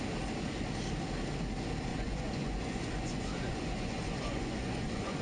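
Steady engine and airflow roar inside the cabin of a Boeing 767-300 on final approach, heard from a window seat over the wing. The noise is even and unbroken, heaviest in the low end.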